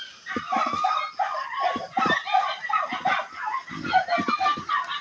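Dogs barking and yipping, a run of short calls one after another.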